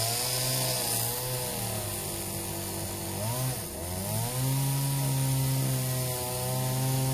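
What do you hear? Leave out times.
Gasoline chainsaw running at speed while cutting into a tree stump.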